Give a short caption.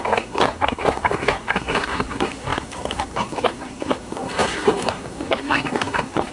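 Close-miked wet chewing and smacking of spicy sea-snail somen noodle salad with crunchy cucumber and carrot: a constant run of quick mouth clicks and squelches.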